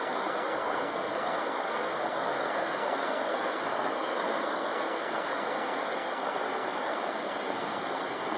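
Waterfall rushing steadily, whitewater tumbling over rocks into a churning pool.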